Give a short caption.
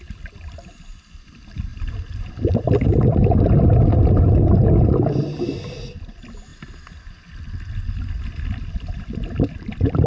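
Scuba divers breathing through regulators underwater.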